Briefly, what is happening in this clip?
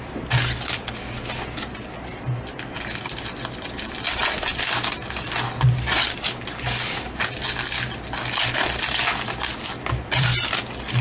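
Foil wrappers of Donruss basketball card packs crinkling and tearing as the packs are handled and ripped open: irregular crackling rustles.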